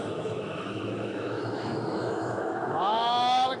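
Factory stock race cars running around a dirt oval under green flag: a steady blend of several engines at speed. A man's voice comes in near the end.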